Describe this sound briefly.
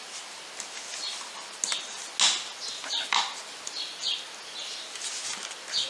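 Sharp plastic clicks and knocks, several of them spread out, as a small projector is handled and seated on a 3D-printed plastic stand. Birds chirp faintly in the background.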